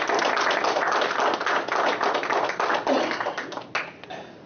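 Small audience applauding, the claps thinning out and dying away about four seconds in.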